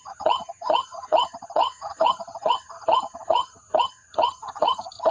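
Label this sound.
waterhen call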